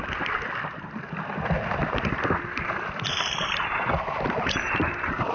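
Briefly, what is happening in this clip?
Water splashing and gurgling, with many sharp knocks at irregular spacing.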